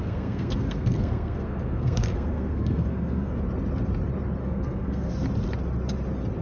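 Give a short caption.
Car engine and tyre noise heard from inside the cabin while driving at a steady speed, with scattered light ticks.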